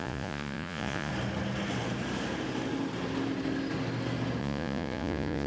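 Toyota LandCruiser 70-series four-wheel drive's engine running under load as it crawls up a steep, eroded sandy track, a steady low drone that grows a little louder about half a second in and again near the end.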